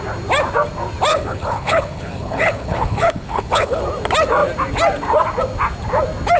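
A dog barking over and over, short high barks coming two to three a second without a break.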